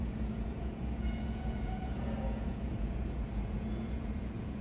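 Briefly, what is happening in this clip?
A steady low rumble with a constant hum, the kind of sound a motor or distant traffic makes.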